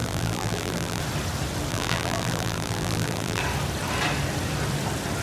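Water running down the steps of a cascade water feature: a steady splashing hiss.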